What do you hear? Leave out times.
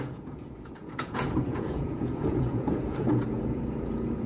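Wooden cattle squeeze chute with its gates and levers knocking and clanking at irregular intervals over a steady low rumble.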